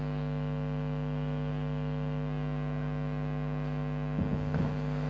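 Steady electrical mains hum, a stack of unchanging tones. About four seconds in, a brief faint scrape and a few clicks from a spatula turning yam pieces on a dosa tava.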